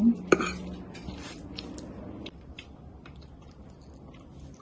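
Metal fork and spoon clinking and scraping against a ceramic plate while pulling apart sauced chicken: one sharp clink about half a second in, then lighter scattered clicks.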